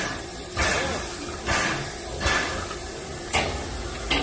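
Narrow-gauge steam tank locomotive 99 7247-2 standing with steam rising from its chimney, giving a rhythmic puffing about once a second, with a louder puff near the end.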